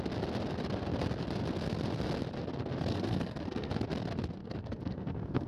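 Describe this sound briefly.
Wind rushing over a phone microphone from a moving car, together with the car's road noise: a steady rushing noise, heaviest in the low end.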